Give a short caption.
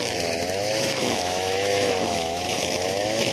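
Alpina Star 55DP petrol brushcutter's two-stroke engine running hard while cutting dry weeds. Its pitch rises and falls again and again as the load changes.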